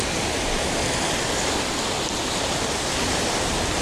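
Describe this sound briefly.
Steady wash of ocean surf breaking on a rocky shore, with wind rumbling on the microphone.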